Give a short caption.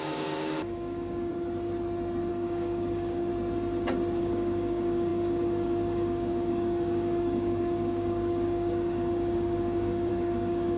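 RIDGID benchtop thickness planer running with a steady, even hum and whine.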